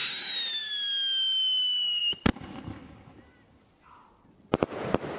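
A firework shot goes up with a loud whistle that falls slightly in pitch for about two and a half seconds, then ends in a sharp bang as it bursts. A couple more bangs follow about four and a half seconds in.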